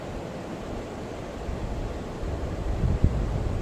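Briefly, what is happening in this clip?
Mountain stream rushing steadily over rocks in shallow riffles.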